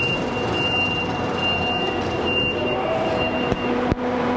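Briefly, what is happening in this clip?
Loud steady rush and hum of a freezer cold store's refrigeration machinery, growing louder as the door is opened.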